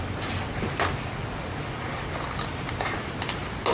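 Scissors cutting through wire-edged fabric ribbon: a few faint clicks, one about a second in and a sharper one near the end.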